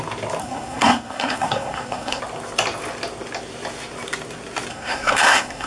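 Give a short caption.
Stampin' Cut & Emboss die-cutting machine being hand-cranked, drawing a clear plastic plate sandwich with a steel die through its rollers: scattered clicks and creaks.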